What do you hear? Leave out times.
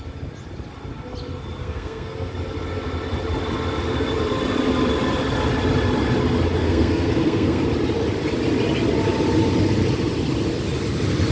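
SRT CRRC Qishuyan (QSY) diesel-electric locomotive no. 5215 hauling a passenger train into the station to stop.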